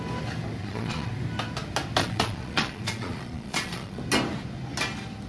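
Two steel spatulas clanking and chopping on a large iron tawa griddle, the taka-tak of brain masala (maghaz) being cut up on the hot plate. The strikes are sharp and irregular, in quick runs of several a second around the middle.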